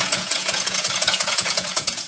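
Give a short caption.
Raw eggs being beaten by hand in a stainless steel mixing bowl, the utensil clinking and scraping rapidly against the metal.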